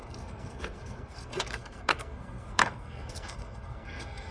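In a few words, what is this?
cordless ratchet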